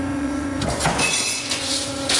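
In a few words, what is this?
metal shear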